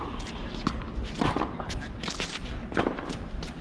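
Tennis rally on a hard court: a sharp, loud racket strike on the ball about one and a half seconds in, with quieter thwacks of the ball bouncing and being hit at the far end before and after it.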